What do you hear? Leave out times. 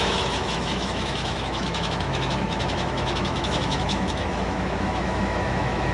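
Foley Belsaw circle sawmill cutting a poplar log. The mill runs at speed.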